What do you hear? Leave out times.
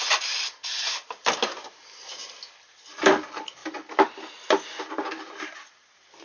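Metal parts of a Beckett oil burner's nozzle line and electrode assembly scraping, rubbing and clattering in a metal pan as they are cleaned.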